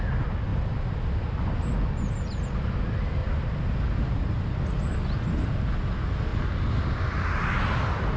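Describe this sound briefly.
Car driving on a highway: steady low road and wind rumble.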